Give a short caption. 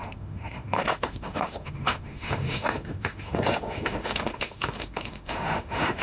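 Cardboard box being pulled open by hand: scattered tearing, scraping and crinkling of cardboard and plastic packaging.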